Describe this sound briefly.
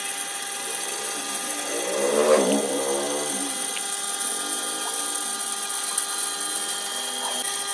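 Electric potter's wheel running with a steady motor whine of several fixed tones, under wet hands rubbing and pressing the spinning clay.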